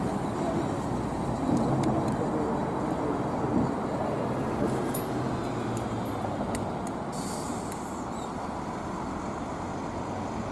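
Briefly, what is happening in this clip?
Old electric freight tram cars towing a Ganz underground train along tram tracks.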